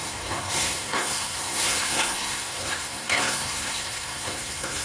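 Onion-tomato masala sizzling in a hot stainless steel kadai, with a little water just added so it does not burn. The hiss grows louder about half a second in, while a steel spoon stirs it, clicking against the pan a few times.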